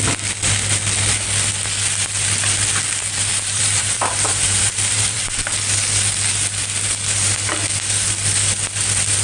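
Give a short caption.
Shredded grilled chicken and sliced onions sizzling and crackling in olive oil in a nonstick frying pan, stirred with a spatula.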